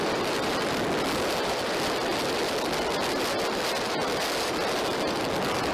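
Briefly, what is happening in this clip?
Steady, loud wind noise on the microphone of a camera mounted on a moving motorcycle, mixed with the motorcycle's engine and road noise at riding speed.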